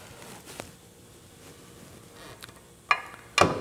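Mostly quiet, with a few faint ticks and one sharp click about three seconds in, from the rotary top of a Pro 9T rear-end fixture jig being handled on its pivot.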